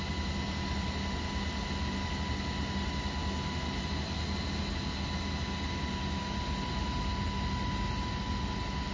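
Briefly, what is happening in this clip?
Loud, steady cabin noise inside a Navy helicopter in flight: engine and rotor noise with a constant high whine running through it.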